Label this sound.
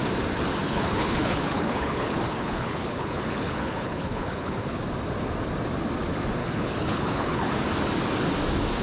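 surf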